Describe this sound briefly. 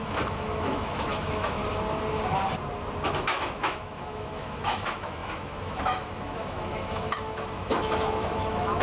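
Kitchen clatter: a ladle and a stainless steel bowl clinking and knocking over and over as beaten egg is scooped up and poured out for a rolled omelette.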